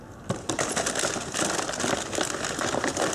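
Packaging crinkling and rustling as it is handled, in quick irregular crackles that start about half a second in.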